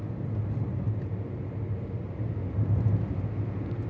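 Steady low rumble of a car's engine and tyres on the road, heard inside the moving car's cabin.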